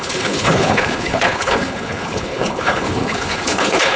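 Sea water sloshing and splashing at the side of a boat as a yellowtail kingfish is held thrashing at the surface, with a few sharp splashes. Wind is blowing on the microphone.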